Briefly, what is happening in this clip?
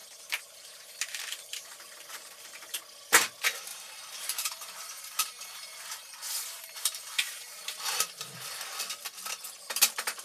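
Irregular clatter and clinks of small hard objects being handled.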